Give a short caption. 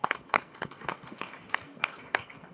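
Light, scattered applause.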